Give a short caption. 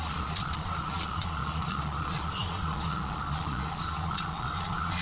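Workshop noise during car suspension work: a steady mechanical hum with a held tone, and many short metallic clinks of hand tools and loose parts, with faint voices in the background.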